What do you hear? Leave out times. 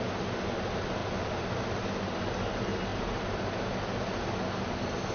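Steady background hiss with a faint low hum, the room and recording noise left when nobody speaks.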